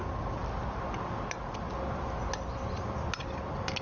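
A lamb shoulder chop sizzling steadily on a grill grate over charcoal, with five sharp crackles, the last two close together near the end.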